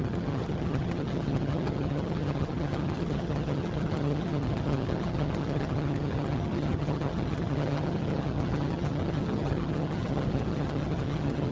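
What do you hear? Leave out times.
Steady low rumble of a car driving along: road and wind noise, even throughout.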